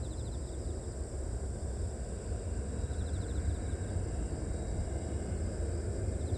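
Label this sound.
jet airliner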